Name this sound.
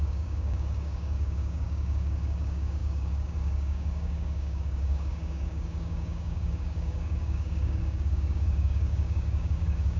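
car engine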